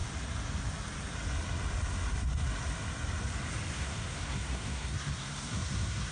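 Steady hiss of a pond fountain's water jet spraying and splashing back onto the water, with wind rumbling on the microphone, strongest about two and a half seconds in. The sound drops out for an instant near the end.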